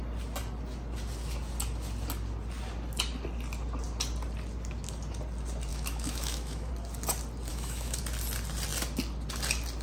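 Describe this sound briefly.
A person eating chicken with bare hands, close to the microphone: biting, crunching and wet chewing.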